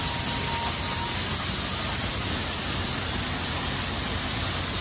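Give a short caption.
Automatic car wash spraying water onto a car: a steady hiss of water jets.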